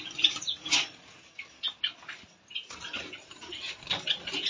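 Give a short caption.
Small aviary birds chirping and squeaking rapidly in quick, high, overlapping calls.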